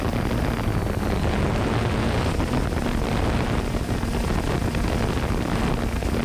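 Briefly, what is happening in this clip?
Multirotor drone's motors and propellers running steadily, heard from the drone's own camera, with wind rushing on the microphone.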